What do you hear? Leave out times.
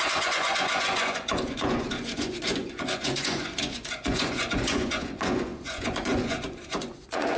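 A screwdriver scrapes rust off the steel of an old truck door in quick, uneven strokes.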